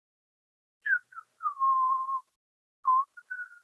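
A person whistling a few idle notes: a couple of short falling notes, then a held note of under a second, then a few short higher notes near the end.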